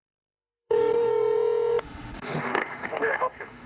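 A telephone tone on the line, a single steady tone for about a second, then clicks and short muffled voice sounds as the call is answered.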